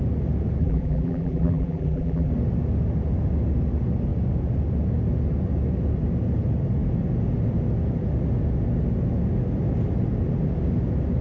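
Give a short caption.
Steady low rumble inside an Airbus A320's passenger cabin in flight: the engines and the airflow over the fuselage.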